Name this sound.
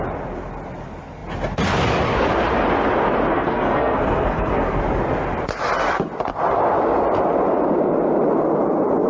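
cannon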